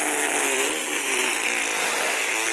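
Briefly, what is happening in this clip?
A woman blowing a long, buzzing voiced lip trill (a motorboat-style raspberry) to play with a baby.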